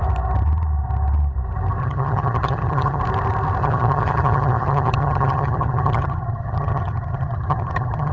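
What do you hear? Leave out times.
Motorcycle engine running steadily on the move.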